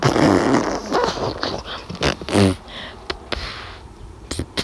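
Scuffing footsteps and camera-handling clicks on rocky ground, with two short wordless vocal sounds, like grunts, about half a second and two and a half seconds in.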